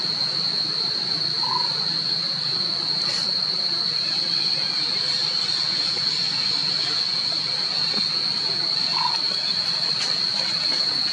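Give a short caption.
Steady, high-pitched insect drone over an even hiss of forest background.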